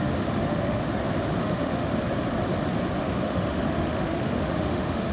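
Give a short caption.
River water pouring over a low weir and churning through rapids: a steady, loud rush.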